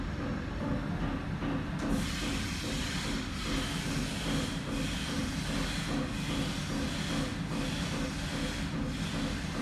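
A steady hissing noise that grows brighter and louder about one and a half seconds in, then swells and dips slightly every second or so over a constant low rumble.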